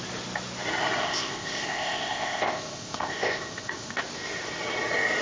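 Pencil compass drawing a circle on a mahogany board: a steady dry scratching of the pencil point on the wood, with a few small clicks of the compass between about two and four seconds in.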